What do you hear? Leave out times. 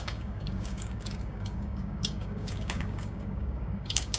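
Scattered light clicks and rustling from handling a dog harness's fabric straps and buckles, over a steady low hum.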